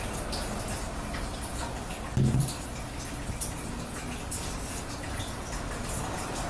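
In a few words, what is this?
bottle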